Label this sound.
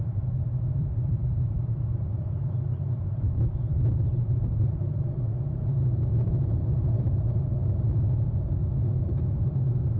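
wind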